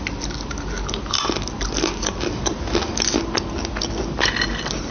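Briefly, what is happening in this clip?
Close-up chewing and crunching of snack food, with scattered crisp clicks.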